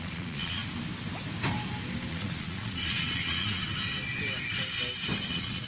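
Steam tank locomotive hauling a train of goods wagons, with a steady high-pitched squeal from the wheels over a low rumble. It grows louder about two and a half to four and a half seconds in.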